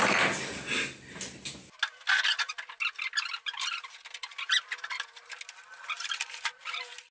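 Hands handling an LED TV panel's metal frame and plastic edges: a dense run of small clicks, taps and scrapes. A brief burst of voices and laughter comes first.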